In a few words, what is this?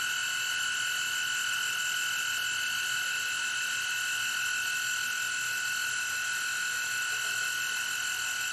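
milling machine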